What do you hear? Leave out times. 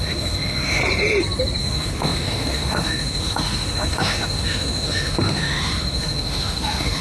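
A cricket trilling steadily, a continuous high-pitched pulsing tone.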